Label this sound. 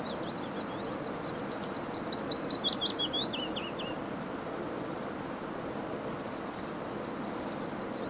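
bird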